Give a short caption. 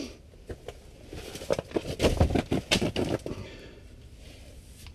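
A crappie being landed through an ice hole.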